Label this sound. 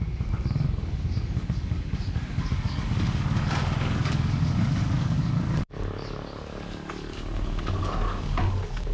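engine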